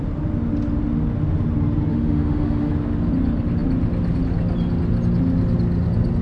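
Steady vehicle and road-traffic noise heard while riding along a road among cars and motorbikes.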